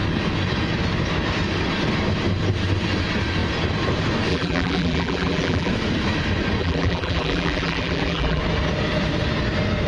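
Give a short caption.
Freight train's tank cars rolling past, a steady rumble and rattle of wheels on rail.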